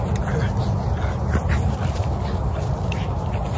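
An American Bully making short, noisy breathing and vocal sounds as it chases a flirt pole lure, over a constant low rumble.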